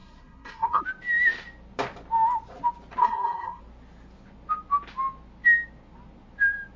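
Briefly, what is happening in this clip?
A person whistling idly: short, wandering notes in irregular bursts.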